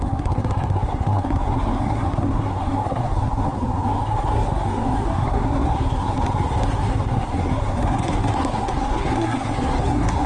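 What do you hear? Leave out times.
Royal Enfield Himalayan 411's single-cylinder engine running steadily as the motorcycle is ridden over a rough, broken road.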